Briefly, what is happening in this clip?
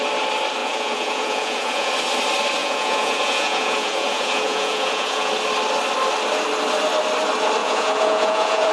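An electric multiple-unit commuter train pulling into the station.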